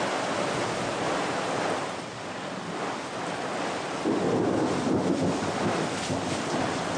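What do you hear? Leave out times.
Heavy thunderstorm downpour: rain hissing steadily on trees, lawn and an awning.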